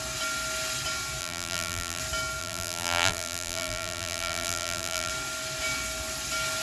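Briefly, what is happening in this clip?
Norfolk & Western 611, a 4-8-4 steam locomotive, hissing steam, with a steady whining tone held over it for most of the time.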